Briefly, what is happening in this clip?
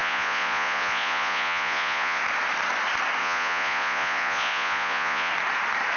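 Audience applauding: dense, steady clapping from a roomful of people that breaks out suddenly and keeps up evenly.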